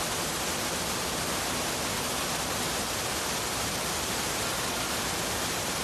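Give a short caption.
Steady rush of churning water surging out of a wave-pool tunnel, even and unbroken, with a faint low hum beneath it.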